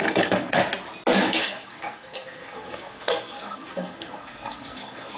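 Wooden toy trains clacking and knocking against each other and a wooden tabletop as they are pushed and handled: a quick cluster of knocks, a louder clatter about a second in, then a couple of single clicks.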